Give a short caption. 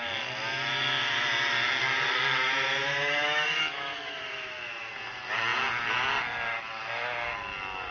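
Vintage twin rear-engine racing kart engines, the high buzz of small two-strokes heard from on board, their pitch climbing and dropping several times as the karts accelerate and lift through corners.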